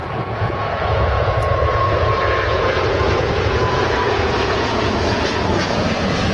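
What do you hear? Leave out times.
Boeing 777-200ER's twin GE90 turbofans at takeoff thrust as the airliner lifts off and climbs out.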